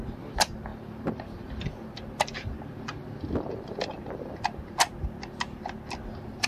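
Irregular sharp metallic clicks and knocks from handling an LMT MWS .308 rifle and its magazine, the loudest about half a second in. A low steady hum runs beneath.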